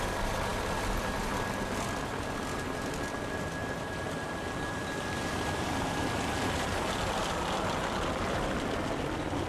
Cruz das Almas, Bahia, Brazil - O som da Mata
Captação de audio no Parque Ambiental Mata de Cazuzinha uma reserva florestal localizado no bairro Ana Lúcia em Cruz das Almas Bahia Brazil a captação foi nos dia 04 de Março de 2014 as 18:30h, Atividade da disciplina de Sonorização ministrada pela docente Marina Mapurunga do Curso de Cinema e Audiovisual da Universidade Federal do Recôncavo da Bahia UFRB CAMPUS LOCALIZADO NA CIDADE DE cachoeira Bahia Brazil, Equipamento utilizado foi o gravador de audio Tascam Dr40 formato em Wave 16 bits 44.100 khz.